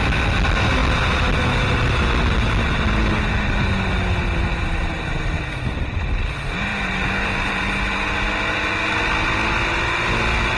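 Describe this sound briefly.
Mondial SMX Enduro motorcycle engine under way, with heavy wind noise on the microphone.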